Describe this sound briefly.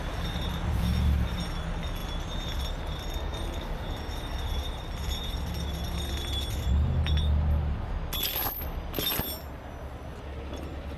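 A heavy diesel truck engine running steadily.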